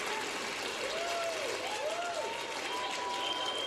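Theatre audience applauding and laughing, with a few voices calling out.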